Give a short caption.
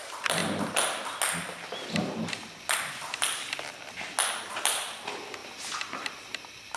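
Table tennis ball ticking sharply again and again off the bats, the table and the floor.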